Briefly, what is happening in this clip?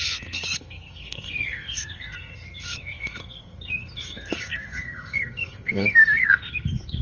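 Small birds chirping: a busy run of short, high chirps and twitters.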